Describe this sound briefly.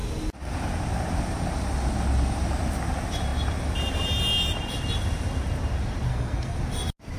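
Street traffic noise.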